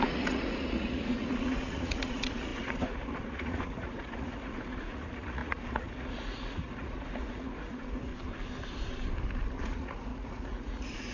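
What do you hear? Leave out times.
Wind buffeting the microphone and mountain bike tyres rolling over a dirt fire road on a downhill, with a few light clicks and rattles from the bike.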